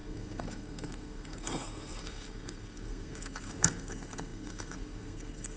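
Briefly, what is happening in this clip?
A hamster scrabbling about on a cardboard floor among plastic toys: light scattered scratches and taps over a faint steady hum.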